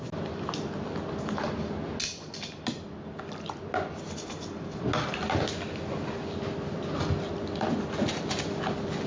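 An old toothbrush scrubbing small plastic parts in a plastic basin of soapy water, with water sloshing and sharp clatters as the parts knock against the basin and each other. The parts are being cleaned of sticky spilled cola.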